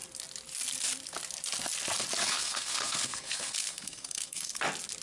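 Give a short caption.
A foil trading-card pack wrapper being torn open and crumpled by hand.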